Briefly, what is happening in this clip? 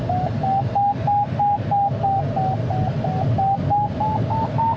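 Audio variometer in an ASK 21 glider beeping rapidly.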